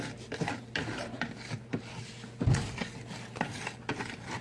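Thick cookie dough being worked by hand and spoon in a mixing bowl: irregular soft knocks and rubbing, with one louder thump about two and a half seconds in.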